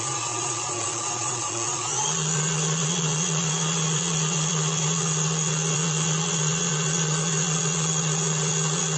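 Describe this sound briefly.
Stand mixer motor humming faintly as its wire whisk beats coffee cream in a steel bowl.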